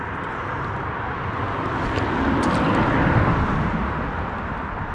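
A car passing over the road bridge overhead: its tyre and road noise swells to a peak about three seconds in, then fades away.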